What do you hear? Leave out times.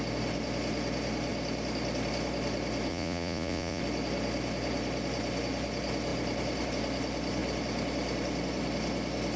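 Diesel engine of a 2006 Blaw-Knox PF-4410 asphalt paver running steadily at an even speed.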